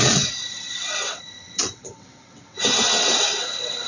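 Ryobi cordless drill running in two bursts with a steady high whine, driving screws into a wooden board to mount a dryer receptacle. A sharp click falls between the bursts.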